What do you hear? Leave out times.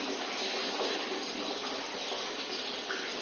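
Water running steadily from a tap, a constant hiss throughout.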